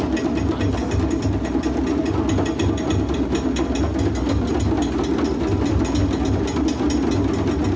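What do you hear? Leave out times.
Many djembe hand drums played at once by a large group in a fast, loose rumble of rapid overlapping strikes with deep bass thumps.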